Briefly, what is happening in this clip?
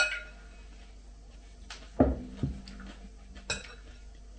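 Metal spoon clinking and scraping against a glass salad bowl as salad is scooped up, a few separate clinks.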